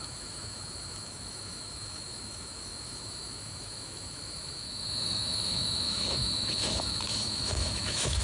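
Steady, faint, high-pitched insect chorus in a grassy field, a whir holding at two pitches. From about six and a half seconds in, footsteps crunch through the grass toward the microphone, with a few close thumps and rustles.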